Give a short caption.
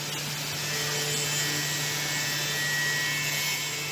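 Woodmaster multi-head CNC mortise-milling machine running, its router spindles cutting mortises in wooden parts: a dense, steady milling noise over a constant low hum.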